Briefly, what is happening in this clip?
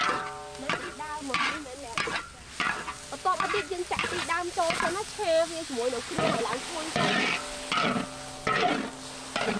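Long metal spatula scraping and stirring in a large iron wok, shallots and curry paste frying in oil with a sizzle; the scrapes come over and over, each one short.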